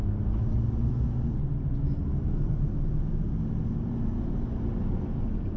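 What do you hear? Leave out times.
Camper van driving, with a steady engine and road rumble; the engine note rises slowly as the van picks up speed on the open road.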